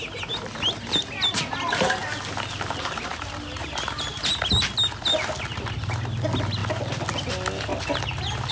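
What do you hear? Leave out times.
A group of ducklings peeping continually with short, high chirps as they crowd and drink in a basin of water, with small splashes.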